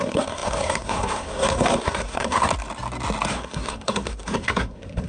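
Clear plastic blister pack of a die-cast toy car crinkling and crackling as it is pulled and torn away from its cardboard backing, in irregular rustles and snaps. The sharpest snaps come about two seconds in and again near the end.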